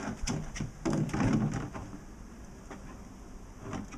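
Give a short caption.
Puppies playing on paving stones.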